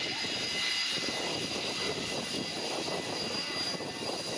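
Airplane jet engines at takeoff power, heard from behind: a loud, steady roar with high whining tones on top.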